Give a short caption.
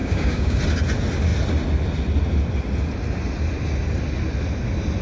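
Freight train cars rolling past: a steady rumble of steel wheels on rail from a string of tank cars and boxcars.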